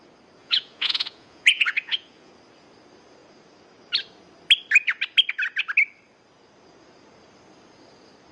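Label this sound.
bulbul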